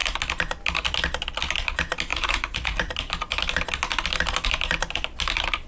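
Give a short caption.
Fast continuous typing on a Krux Atax Pro mechanical keyboard fitted with Gateron Yellow Pro linear switches and lubed stabilizers: a dense run of keystroke clacks, with a few brief pauses.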